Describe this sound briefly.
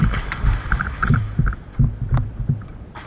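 Footsteps on a concrete floor and rustling of clothing and gear as an airsoft player moves, with several sharp clicks among them.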